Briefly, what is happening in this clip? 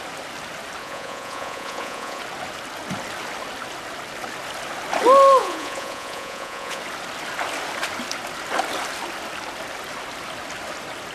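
Shallow river water rushing steadily over stones.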